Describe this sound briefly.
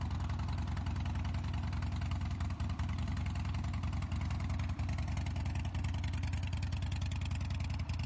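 Harley-Davidson Dyna Super Glide Custom's V-twin engine idling steadily through Python slip-on mufflers.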